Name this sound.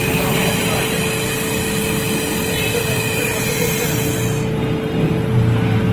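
brazing torch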